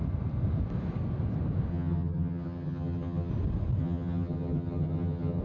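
Wind buffeting the microphone while filming from a moving car, heard as a loud, low, even rush that cuts in suddenly just after the start.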